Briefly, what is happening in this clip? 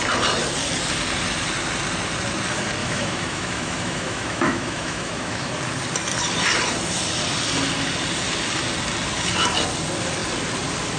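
Mutton and potatoes being stir-fried in spiced masala in a metal kadai (kosha mangsho being browned): a steady sizzle.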